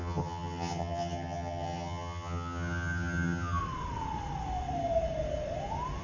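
A siren wailing, its pitch sliding slowly up and falling back down again and again, each rise or fall taking about two seconds. A single sharp click about half a second in.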